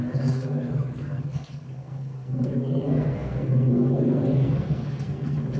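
Low, steady hum of a motor or fan running, swelling and easing in level.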